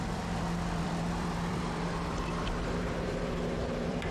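Steady machine hum with a constant low drone and no change in pitch; a single sharp click near the end.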